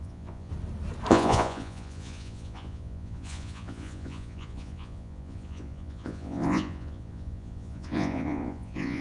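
Shih Tzu puppy growling in short low bouts at play, about six seconds in and again near the end. One short, sharp, loud sound comes about a second in.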